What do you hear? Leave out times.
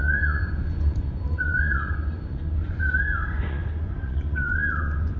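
Chickens calling.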